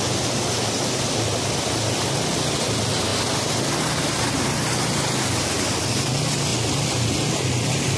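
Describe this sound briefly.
Rushing mountain stream: fast water pouring over rocks and small falls, a steady even rush with a low rumble underneath.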